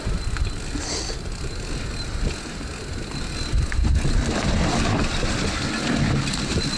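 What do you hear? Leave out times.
Mountain bike running downhill over a dirt and leaf-litter trail.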